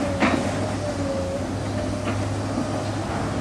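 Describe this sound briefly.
Excavator's diesel engine running steadily while a wooden house is torn down.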